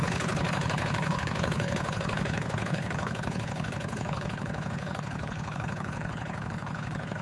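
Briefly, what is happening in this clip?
Single-cylinder diesel engine of a two-wheel walking tractor running steadily under load while ploughing, with a fast even chugging.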